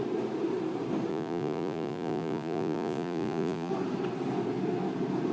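Steady low rumbling background noise, even throughout, with no distinct knocks or impacts.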